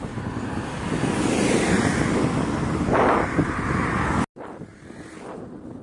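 Wind rushing over the microphone while cycling, with a passing van's tyres and engine swelling the noise to its loudest in the middle. It cuts off abruptly about four and a half seconds in, and weaker wind noise follows.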